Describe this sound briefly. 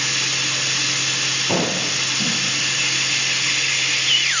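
Compressed air hissing steadily as it is fed through a loosely fitted, unsoldered copper inlet pipe into a brass model twin-cylinder engine being test-run.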